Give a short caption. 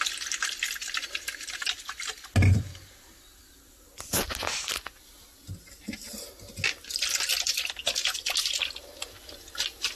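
Carbonated, flavoured water sloshing and fizzing inside a plastic SodaStream bottle as it is shaken by hand to mix in the flavour drops.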